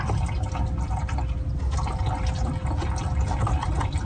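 Engine coolant running out of the radiator drain valve into a drain pan, a steady trickle with drips. A few small clicks, the sharpest right at the start, come from the plastic coolant reservoir being handled.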